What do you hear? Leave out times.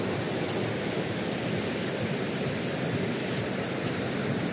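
A mountain river rushing over a low rocky cascade and rapids: a steady, even roar of white water.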